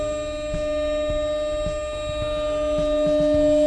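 Two-post car lift's electric hydraulic pump running as it raises a pickup truck: a steady whining hum that grows slightly louder, with a few faint clicks.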